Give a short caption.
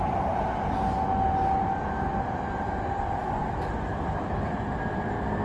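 JR East E217 series EMU motor car with a Mitsubishi IGBT inverter, running between stations and heard from inside the car.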